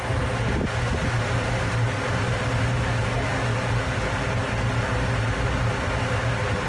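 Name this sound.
ferry engine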